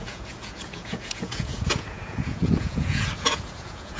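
Kitchen knife sawing the rind off a slice of smoked pork belly: soft, irregular scraping and rubbing of the blade through the meat and against a plastic cutting board, with a few light clicks of the knife on the board.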